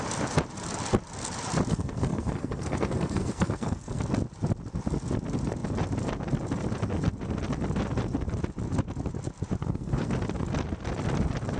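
Wind buffeting a bike-mounted camera's microphone during a fast road-bike descent, a steady dense rush. Scattered sharp knocks and jolts come through as the homemade camera mount bounces, the strongest about a second in.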